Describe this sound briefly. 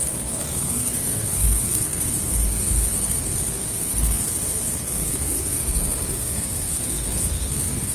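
Steady high-pitched insect chorus in a garden, with faint short chirps now and then.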